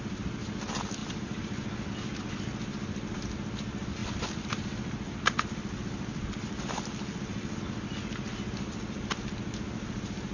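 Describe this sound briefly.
A steady low hum throughout, with a few short, sharp slaps and clicks of handfuls of wet mud being pressed onto a bamboo-framed wall.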